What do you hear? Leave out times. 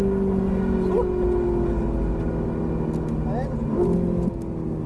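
Ferrari 458 Italia's 4.5-litre V8 heard from inside the cabin: the engine note climbs under full throttle.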